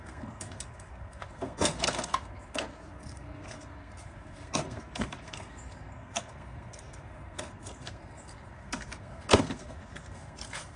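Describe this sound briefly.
Plastic push-type retainer clips on a Lexus GX460's engine-bay cover being pressed in and pried up, giving scattered light clicks and snaps.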